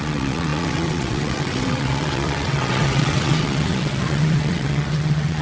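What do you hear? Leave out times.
Steady low rumble of engines in street traffic, with faint sizzling from dough balls deep-frying in oil.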